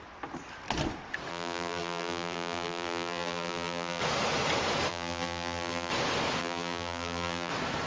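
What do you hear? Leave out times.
The Chevrolet Express van's engine idling steadily, heard from beside the van.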